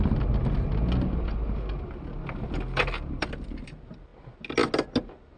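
Fiat Panda's engine running low inside the cabin, dying away over the first two seconds or so. Then a few sharp clicks and rattles come about three seconds in, and a quick cluster of them near the end.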